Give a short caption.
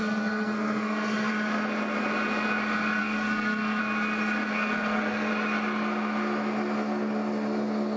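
Electric guitar feedback.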